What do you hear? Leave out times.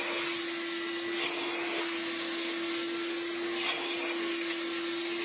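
Hot water carpet extraction machine's vacuum running steadily with a constant hum, and air and water hissing through the hand tool as it is drawn over the carpet.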